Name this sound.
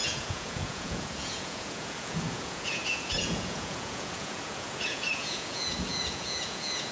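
booms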